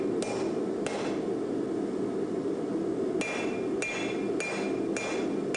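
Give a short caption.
Hand hammer forging a red-hot steel knife blade on an anvil.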